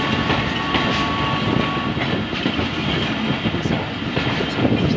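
Passenger train running along the track, heard from an open carriage window: a steady rumble of wheels on rails with wind rushing in. A thin steady high tone sounds over it and stops about two seconds in.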